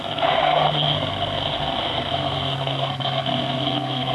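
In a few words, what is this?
freight train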